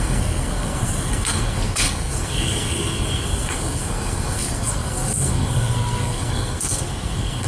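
Fingers picking through long wet hair for nits: a few sharp clicks, two close together about a second in and one more near the end, over a low steady background rumble.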